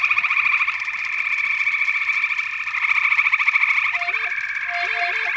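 Dense frog chorus: many frogs calling at once in rapid pulsed trills. About four seconds in, a few short wavering tenor saxophone notes come in underneath.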